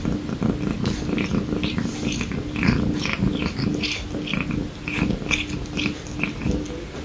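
A domestic cat licking and chewing a treat held in a hand: faint, quick wet smacks and clicks, several a second.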